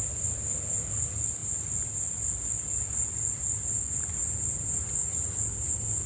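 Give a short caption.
A steady, high-pitched, unbroken drone of insects singing in chorus, over a continuous low rumble.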